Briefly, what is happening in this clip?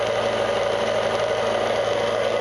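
Central Machinery 1x30 inch belt sander running steadily: a motor hum with the whir of the belt over its rollers. The noise is a little bit noisy, but even.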